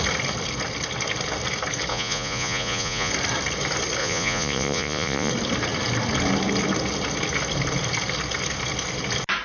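Battered food deep-frying in a pan of hot oil: a steady, dense sizzle that cuts off suddenly near the end.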